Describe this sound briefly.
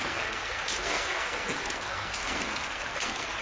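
Water running steadily through a stone sewer tunnel, with occasional short splashes and faint breath sounds from a wounded man.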